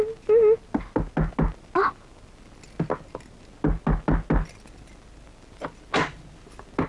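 Knocking on a wooden door in several quick bursts of raps, with a few single knocks near the end.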